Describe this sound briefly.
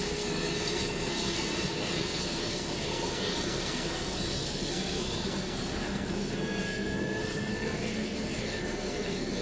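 Airbus A320-family jet airliner on the apron.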